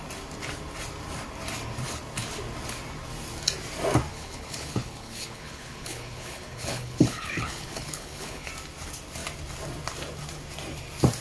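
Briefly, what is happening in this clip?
Silicone spatula stirring and scraping thick dough in a glass bowl, faint.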